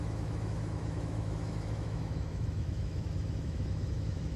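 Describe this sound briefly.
An engine running steadily close by.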